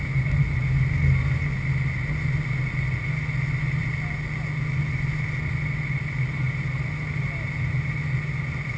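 Steady low rumble and hiss of wind on the microphone over an open soccer field, with a few faint distant shouts from players.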